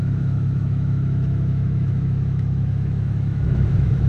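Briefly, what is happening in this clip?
Side-by-side UTV engine running steadily while driving over a farm trail, heard from the cab.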